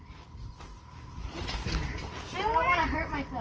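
A faint, brief voice-like call about two and a half seconds in, its pitch rising and then falling, over low rumbling handling noise.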